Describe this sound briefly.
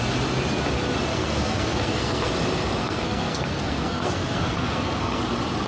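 Steady street traffic noise, with the low hum of vehicle engines.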